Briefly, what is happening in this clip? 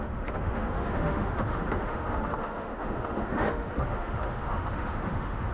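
Mountain bike rolling fast down a rough, rocky dirt track: a steady low rumble of wind buffeting the camera microphone, mixed with tyres crunching over gravel and stones and the bike rattling, with scattered sharp clicks from the bumps.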